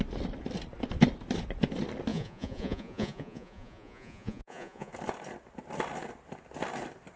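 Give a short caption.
Irregular clicks, knocks and rustling from a plastic electric food chopper's bowl and lid being handled.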